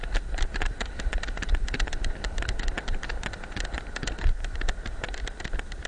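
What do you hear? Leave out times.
Rapid, irregular clicking and knocking from an action camera harnessed to a moving weimaraner, its mount rattling as the dog's paws move over shingle, with wind buffeting the microphone.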